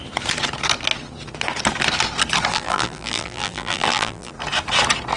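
Handling a fitness-band sports strap: irregular small clicks and light plastic rustling.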